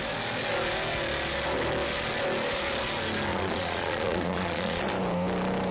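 Off-road vehicle's engine revving loudly, its pitch wavering up and down.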